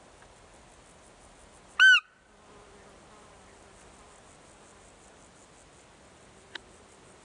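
A single short, loud, high-pitched squeak about one and a half seconds in, rising then falling in pitch: a roe deer fiep call, close to the microphone. Insects chirp faintly throughout, and there is a small click near the end.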